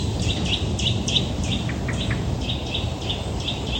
Soundscapes > Nature
iPhone 16 stereo recording of quiet woods with some birds, wind through trees/foliage.